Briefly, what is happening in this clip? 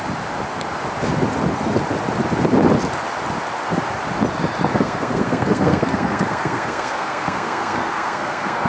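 Wind buffeting the microphone in gusts, with a few sharp clicks.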